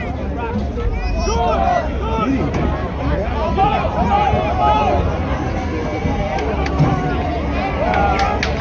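Overlapping voices of players and sideline spectators talking and calling out during a football play. Near the end comes a short, steady, high whistle blast, a referee's whistle ending the play.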